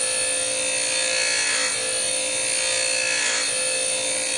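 DeWalt DW758 bench grinder running with a high-speed steel lathe tool bit held against its wheel. The grinding gives a steady gritty hiss over the motor's even hum.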